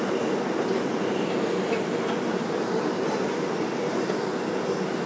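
Steady rumble and hum inside a 2001 Bombardier R142 subway car, with a couple of faint clicks near the end.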